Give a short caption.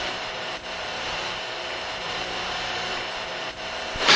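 A machine running steadily with a faint hum of steady tones.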